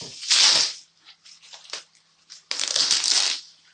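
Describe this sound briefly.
Plastic bin-bag wrapping being pulled and torn open by hand.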